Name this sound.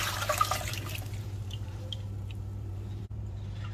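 pouring liquid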